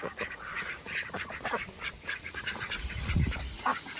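A flock of domestic ducks quacking, with many short calls overlapping one another throughout. A brief low rumble comes about three seconds in.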